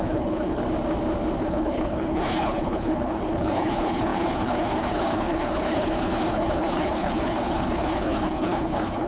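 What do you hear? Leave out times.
Paccar MX13 inline-six diesel engine idling steadily, with a hiss that comes and goes several times.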